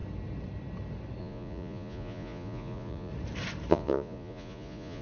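A single sharp metallic clack about three and a half seconds in, right after a brief scrape, then a couple of lighter knocks, as a rusty scrap of metal on a magnet-fishing magnet is handled, over a steady low outdoor rumble.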